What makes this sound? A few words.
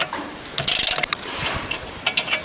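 ratchet wrench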